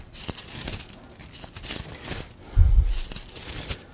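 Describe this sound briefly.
Thin Bible pages being leafed through, a run of soft papery rustles and flicks, with a few dull low thumps of the book being handled.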